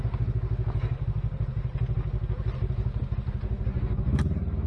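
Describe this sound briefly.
Side-by-side UTV engine running under changing throttle, heard from inside the cab.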